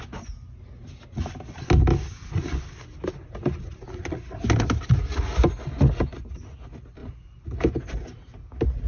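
Knocks, bumps and scraping of a battery box being handled and tried in place inside a boat's battery compartment, with the loudest knock about one and a half seconds in.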